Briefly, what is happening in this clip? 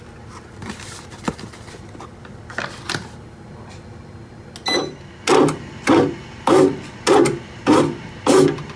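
Bread machine kneading cocoa into bread dough.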